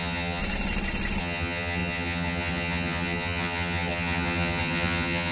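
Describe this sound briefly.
A vehicle engine idling steadily.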